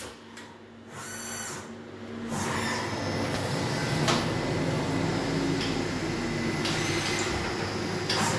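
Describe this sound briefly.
AXA VARIO 2 traveling column CNC machining center running through automatic tool changes.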